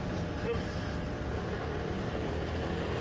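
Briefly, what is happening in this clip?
Background traffic noise.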